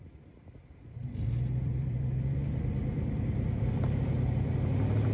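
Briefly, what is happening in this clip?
2001 Ford F-150's 5.4L Triton V8 running at a low rumble.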